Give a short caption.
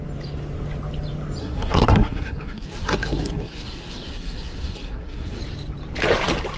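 A hooked catfish splashing at the water surface as it is reeled in and landed.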